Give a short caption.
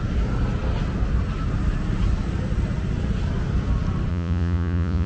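Heavy street traffic, mostly motorbike and car engines running past, giving a steady low rumble.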